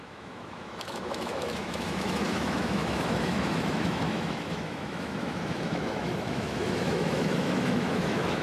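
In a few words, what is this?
diesel train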